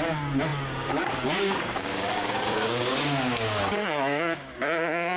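Dirt bike engine revving on a motocross track, its pitch climbing and falling through the gears, with a quick drop in level a little before the end before it revs up again.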